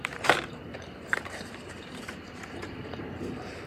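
Close-miked mouth noises of someone chewing food: a few short wet clicks and smacks, the loudest about half a second in and another just over a second in, with quiet chewing between.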